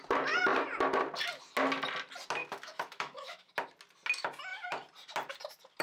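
Rapid, irregular hammer blows on a grey block on a wooden tabletop, breaking it into pieces, with chips clinking and clattering on the table. Many of the strikes ring briefly.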